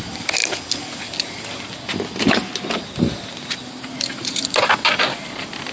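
Scattered clicks and knocks with keys jangling as someone climbs into a car's driver's seat, with a dull thump about two seconds in and another just after.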